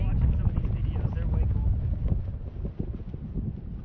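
Wind buffeting the microphone of a camera riding on a parasail in flight: a loud, low, rumbling rush that eases off after about two and a half seconds.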